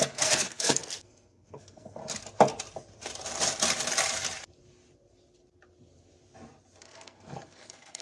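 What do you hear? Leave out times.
Kitchen handling sounds.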